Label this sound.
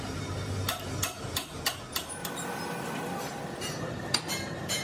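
wrench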